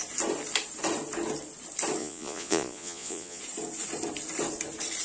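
Silicone spatula stirring and folding a thick mass of mango halwa in a non-stick kadai: soft, uneven slaps and scrapes a few times a second, with a couple of sharper clicks against the pan. The halwa is cooked to the stage where it comes away from the pan with the ghee separated.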